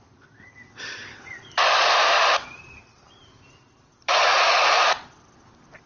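Baofeng handheld FM radio on the ISS downlink frequency, its speaker giving two short bursts of loud static hiss about one and a half and four seconds in, with a fainter burst just before the first: the squelch opening on noise as the weak satellite signal comes and goes between transmissions.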